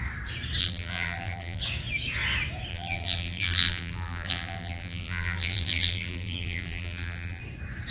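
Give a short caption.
Several small birds chirping and calling without pause, many short overlapping calls, over a low steady rumble.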